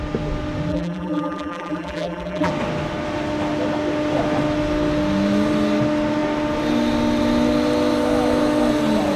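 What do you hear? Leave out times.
John Deere 310 X-Tier battery-electric backhoe working, with no diesel engine running.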